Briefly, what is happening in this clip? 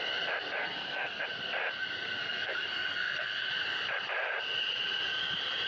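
F-15C fighter's twin Pratt & Whitney F100 turbofans whining at taxi power: a steady two-tone high whine over a rushing noise, with short irregular surges throughout.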